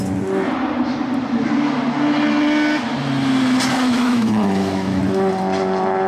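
Naturally aspirated 2-litre four-cylinder engine of a Renault Laguna BTCC race car at high revs, the pitch dropping in steps as it brakes and shifts down for a tight bend, first near the start and again from about two and a half to four and a half seconds in, then holding a steady high note under power.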